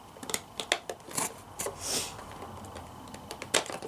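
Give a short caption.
Hands working at a boxed toy figure's plastic packaging.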